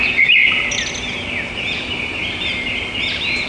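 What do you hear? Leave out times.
Birds chirping in bursts of quick, high notes, several runs of them through the stretch, over a faint steady hum.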